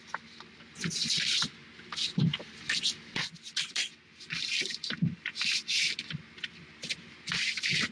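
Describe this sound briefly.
Poster board being slid and pressed into place against the wire panels of a pet pen.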